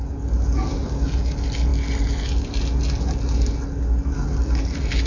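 Steady low background rumble with a faint hum, over faint light ticks and rustles of chenille being wrapped by hand around a jig hook held in a fly-tying vise.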